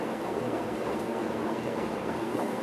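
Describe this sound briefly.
Steady background hum and hiss of room noise, unchanging throughout, with no speech.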